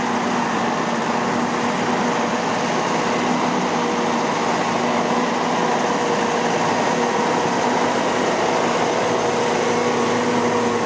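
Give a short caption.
Massey Ferguson 445 tractor's diesel engine running steadily as the tractor pushes soil with its front blade.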